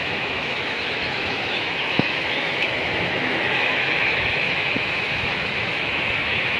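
Steady hiss of heavy rain falling, with two sharp taps a second or so apart near the middle.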